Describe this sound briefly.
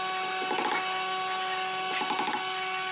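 Claw hammer driving steel nails into a wooden board.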